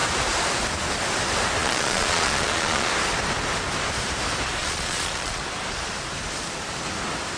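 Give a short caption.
Steady rush of ocean surf breaking, mixed with wind buffeting the microphone.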